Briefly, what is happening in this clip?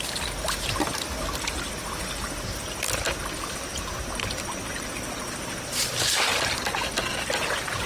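Shallow river water splashing and trickling as woven bamboo baskets are dipped, scooped through the water and lifted, water running out through the weave.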